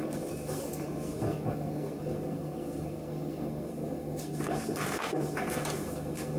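Hand crumbling and crushing dried, reformed baking-soda chunks into powder in a plastic tub. Soft crunches come scattered at first, then a close cluster about four and a half to five and a half seconds in, over a faint steady hum.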